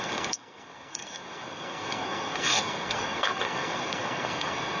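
Light handling clicks from a plastic fuel bottle being readied to fill an alcohol stove, the sharpest click about three and a half seconds in, over a steady hiss. The background drops away suddenly about half a second in and slowly comes back up.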